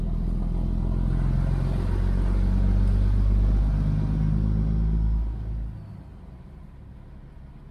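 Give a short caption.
Kenworth semi truck's straight-piped diesel engine running on the road.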